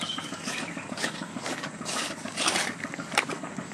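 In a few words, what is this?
footsteps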